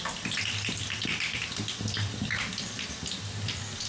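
Battered chicken pieces frying in hot oil, crackling and spitting in irregular pops, with a low hum underneath.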